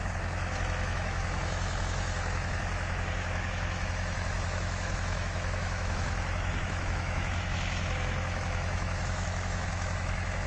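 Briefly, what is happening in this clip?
Mahindra Arjun Novo 655 tractor's diesel engine running steadily under load while pulling a Lemken mouldboard plough.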